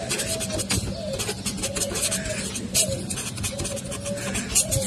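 Felt-tip marker writing on paper, a run of faint scratchy strokes.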